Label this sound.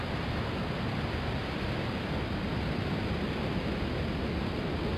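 ocean waves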